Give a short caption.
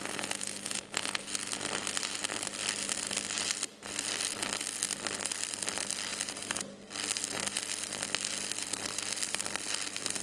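Stick-welding arc from a budget transformer welder crackling and sizzling steadily. It cuts out suddenly several times.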